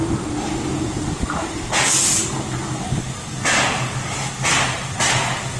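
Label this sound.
steam locomotive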